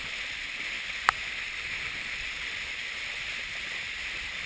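Steady rushing noise of a ski boat under way, its engine running and its wake churning, with one sharp click about a second in.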